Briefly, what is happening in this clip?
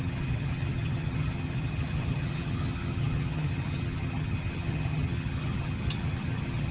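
Airliner cabin noise on approach: a steady low rumble of the engines and airflow over the wing, heard from a window seat. A faint, thin high tone holds steady throughout.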